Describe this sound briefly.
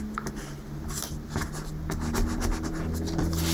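Sheet of printer paper being folded and creased by hand: scattered light clicks and crinkles.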